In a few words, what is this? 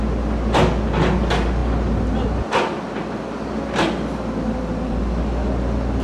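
knocking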